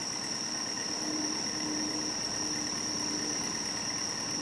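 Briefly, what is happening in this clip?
1954 oval-window Volkswagen Beetle's air-cooled flat-four engine.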